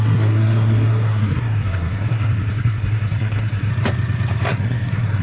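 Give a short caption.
Utility vehicle's engine running steadily as it drives along a gravel trail, with a few sharp knocks and rattles from bumps.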